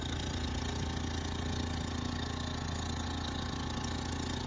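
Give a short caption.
A motorboat's engine running steadily under way.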